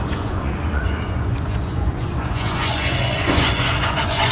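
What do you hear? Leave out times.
A sheet of paper being sliced by a sharp, freshly honed small folding knife: a dry rasping rustle in slow cutting strokes.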